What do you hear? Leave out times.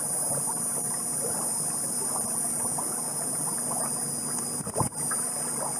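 Canoe moving under paddle: faint water lapping and dripping from the paddle.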